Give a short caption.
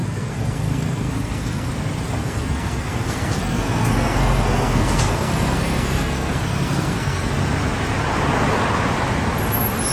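Road traffic: cars passing close by on a street.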